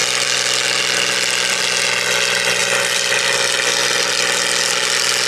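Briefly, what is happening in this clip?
John Deere 4010 gasoline tractor's six-cylinder engine running under heavy load as it drags a weight-transfer pulling sled at a slow crawl, its pitch holding nearly steady throughout.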